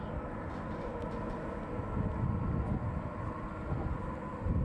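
Steady, loud rumble of passing heavy vehicles, with a few held whining tones over it.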